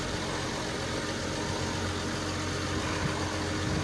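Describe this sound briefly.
Case wheel loader's diesel engine idling steadily.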